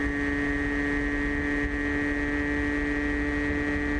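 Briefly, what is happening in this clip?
Electric motor and propeller of a TBS Caipirinha FPV flying wing running at steady cruise throttle, a high even drone heard from the onboard camera with wind rumbling on the microphone.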